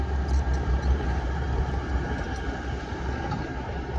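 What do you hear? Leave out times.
Diesel-powered rail track machines, a ballast tamper and ballast regulator, running along the line.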